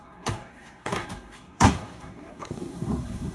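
A series of sharp thuds as a parkour jumper's feet land on concrete: one at the start, one just before half a second in, a pair about a second in, and the loudest about one and a half seconds in. A brief voice follows near the end.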